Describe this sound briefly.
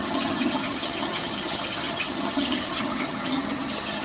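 Bathroom faucet running steadily, its thin stream splashing into the sink basin and into cupped hands. The splash changes briefly a few times as the stream shifts.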